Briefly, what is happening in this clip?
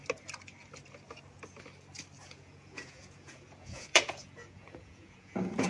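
Scattered knocks and clicks of a plastic bucket and its wire handle knocking against a tractor's bonnet as it is handled and hung there.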